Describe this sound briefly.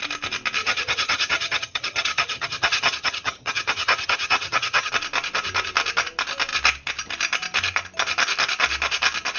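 Whole nutmeg being rasped on a small handheld metal spice grater: a fast, continuous run of scraping strokes, broken by a few brief pauses.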